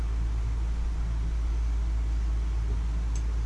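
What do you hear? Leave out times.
A steady low rumbling hum, with a few short light clicks and taps as small parts, rubber seals and tools are handled on a workbench.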